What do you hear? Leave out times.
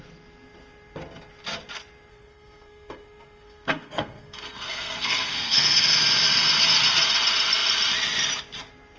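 Sheet metal scraping and knocking as scrap panels are shifted and pulled from a stack. There are a few light knocks.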